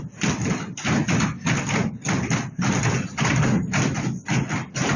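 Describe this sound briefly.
A group of speech-choir performers stamping and clapping.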